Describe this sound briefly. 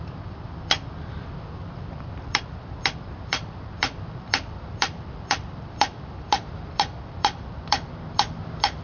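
Metal-on-metal tapping: one strike.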